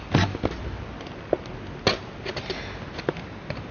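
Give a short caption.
A plastic tube package being handled and cut open with a utility knife.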